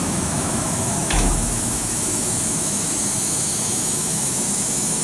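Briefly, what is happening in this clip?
Axile C6 CNC machining centre running.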